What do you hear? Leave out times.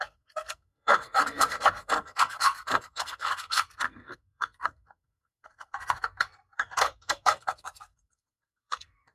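A hand tool scraping caked grime off a BMW E30 motor-mount heat shield, in runs of quick rasping strokes.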